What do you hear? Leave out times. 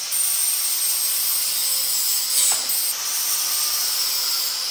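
Angle grinder grinding the steel mini bike frame: a steady high motor whine over a rush of grinding noise.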